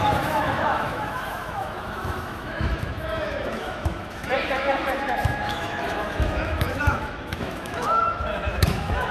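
A volleyball is struck and bounces at a recreational game, giving several sharp hits at irregular intervals over a steady background of players' and bystanders' voices.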